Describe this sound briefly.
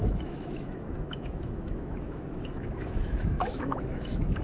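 Double-bladed paddle dipping and splashing beside a clear-bottomed kayak, with water lapping at the hull in scattered small splashes over a low wind rumble on the microphone.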